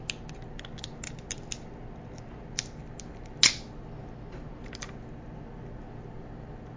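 Crab shell cracking and snapping as meat is picked out of it by hand: irregular sharp clicks, with one louder snap about three and a half seconds in.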